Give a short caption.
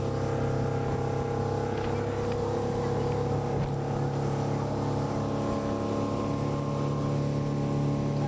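Motorboat under way at speed: the engine runs with a steady drone over the rush of water spraying off the hull.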